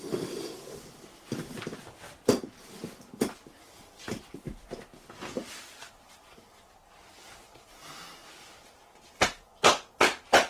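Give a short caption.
Self-massage of the lower back by hand over a shirt.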